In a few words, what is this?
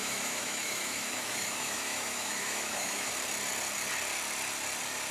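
cordless drill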